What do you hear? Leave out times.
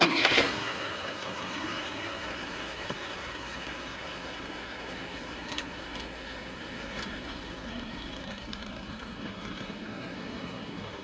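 1966 AMC Marlin's 232 straight-six with a two-barrel carburettor starting.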